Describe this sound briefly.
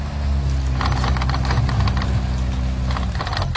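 An engine running, its speed repeatedly rising and falling, with a few sharp knocks.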